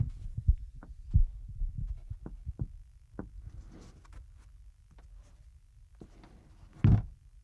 Sound effects > Vehicles
Ford 115 T350 - Sunvisor
Subject : Recording a Ford Transit 115 T350 from 2003, a Diesel model. Date YMD : 2025 August 08 Around 19h30 Location : Albi 81000 Tarn Occitanie France. Weather : Sunny, hot and a bit windy Processing : Trimmed and normalised in Audacity. Notes : Thanks to OMAT for helping me to record and their time.